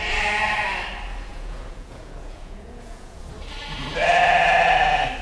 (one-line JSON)
{"title": "Woolfest, Mitchell's Auction House, Cockermouth, Cumbria, UK - Sheep baaing at the start of the second day of Woolfest", "date": "2015-06-27 08:36:00", "description": "This is the sound of the sheep in their pens at the start of day two of Woolfest. Woolfest is an amazing annual festival of sheep and wool where knitters can buy all manner of amazing woolly produce but also meet the shepherds and animals from whom these goods ultimately come. The festival is held in an enormous livestock auction centre, and the first and last comrades to arrive are the sheep, alpacas, and other friends with spinnable fleece or fibre. Their shepherds and handlers often camp on site and before the knitters arrive in their droves at 10am the pens are swept clean and the animals are checked over and fed. One of the shepherds explained that the sheep baa lots at this point in the day because each time a person walks by their pens they think they might be bringing food. You can also hear the swifts that roost in the roof of the auction mart, the rusty gates of the pens, the chatter of stall holders and somebody sweeping.", "latitude": "54.65", "longitude": "-3.38", "altitude": "77", "timezone": "Europe/London"}